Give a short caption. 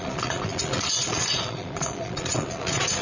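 Popcorn kernels popping in a covered pot, with many sharp irregular pops and kernels clinking against the lid and pot.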